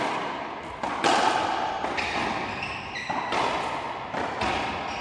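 Racquetball rally: the hollow rubber ball cracking off racquets and the court walls about once a second, each hit echoing around the enclosed court, with high sneaker squeaks on the hardwood floor.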